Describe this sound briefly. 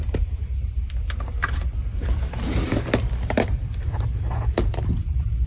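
Scattered light clicks and knocks of handling and movement.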